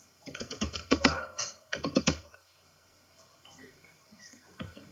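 Computer keyboard being typed on, faint: two quick runs of keystrokes, a pause of about two seconds, then more keystrokes near the end.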